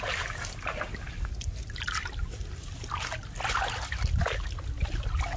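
Dry leaves and twigs crackling and rustling in irregular bursts as someone moves through brush and leaf litter, over a low rumble of wind on the microphone.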